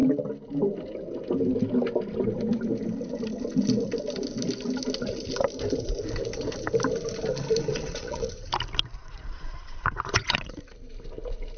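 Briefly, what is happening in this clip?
Water rushing and bubbling, heard through an underwater camera's microphone.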